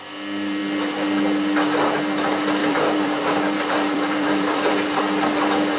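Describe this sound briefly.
Samsung Ecobubble WF1804WPU washing machine drum turning in the cold main wash.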